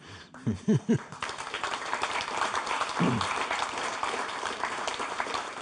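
Audience applauding, a dense patter of many hands clapping. It swells in about a second in and thins out near the end.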